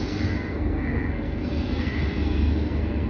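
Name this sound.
breathing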